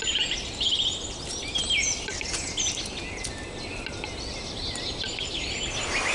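Forest birdsong with a few sharp, widely spaced clicks from a displaying western capercaillie (wood grouse). About six seconds in it gives way to a steady rush of a mountain stream with a short high chirp repeated over and over.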